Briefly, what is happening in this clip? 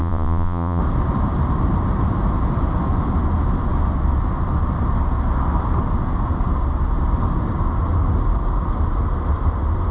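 Steady in-cabin road and engine noise of a Mercedes-Benz 560SL's V8 cruising at moderate speed on a winding road.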